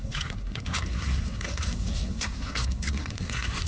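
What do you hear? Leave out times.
Bare hands scooping and sloshing through a shallow muddy puddle, with irregular wet splashes and squelches, over a steady low rumble.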